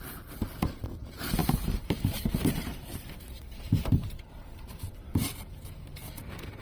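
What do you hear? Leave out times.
Hands handling wiring and tape: uneven scraping and rustling, with scattered clicks and knocks.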